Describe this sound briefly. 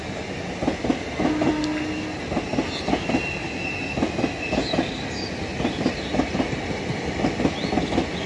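Indian Railways passenger train passing close by.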